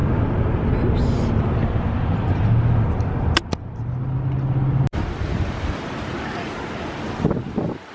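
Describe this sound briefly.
Steady road and engine noise inside a car cabin at highway speed, with a low hum that swells now and then.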